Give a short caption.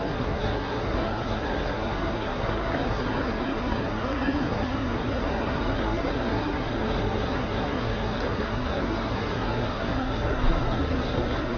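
Steady rumble of an approaching EF65 electric locomotive, with a level-crossing alarm ringing in a steady pulse.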